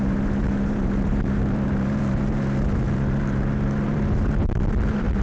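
Car driving at highway speed, heard loud from inside the cabin: a steady engine drone over road and wind noise, its tone changing about four seconds in.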